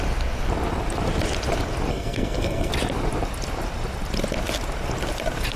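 Kitchen knife cutting a sweet potato on a plastic chopping board: a series of sharp, irregular knocks as the blade goes through and taps the board.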